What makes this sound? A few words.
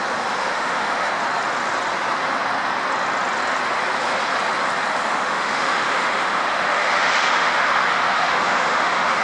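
waves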